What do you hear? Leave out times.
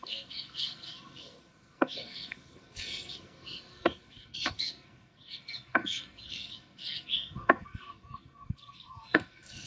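Kitchen knife slicing through soft raw tuna testes.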